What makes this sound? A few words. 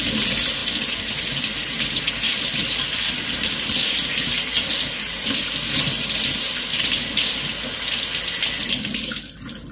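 tap, knife chopping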